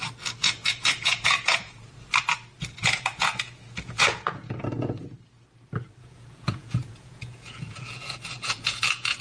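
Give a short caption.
Vegetable peeler scraping the skin off a lotus root in runs of quick rasping strokes.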